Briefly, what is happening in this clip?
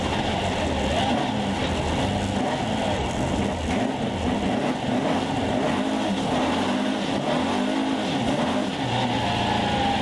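Sprint rally car's engine heard from the car, revving up and down hard while driving on snow.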